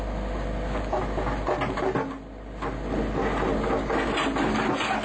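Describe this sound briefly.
John Deere backhoe's diesel engine idling steadily with a few single knocks.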